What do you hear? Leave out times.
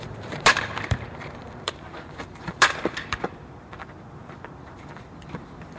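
Softball bat hitting pitched softballs on slap swings.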